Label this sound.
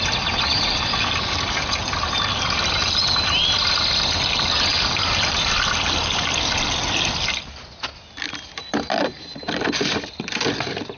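pouring liquid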